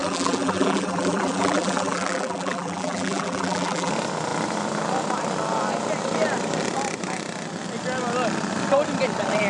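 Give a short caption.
A pack of flathead-engine dirt-oval racing karts running together, their engines rising and falling in pitch as they work around the track.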